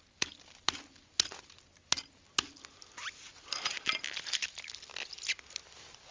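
Small hatchet chopping the ice skim on a frozen-over ice-fishing hole: six sharp knocks about two a second, to reopen the hole. These are followed by softer scraping and crunching of loose ice.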